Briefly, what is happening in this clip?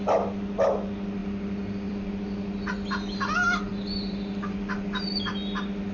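Birds calling and chirping.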